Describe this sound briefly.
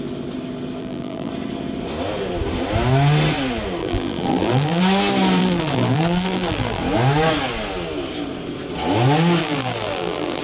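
Chainsaw revved up and down in about five short bursts, each pitch rising and falling back, with quieter running between them.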